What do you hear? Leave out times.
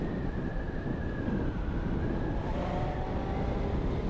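Wind rushing over the microphone of a Honda CB1000R ridden at road speed, with the bike's inline-four engine running underneath on its stock exhaust and its note wavering a little with the throttle.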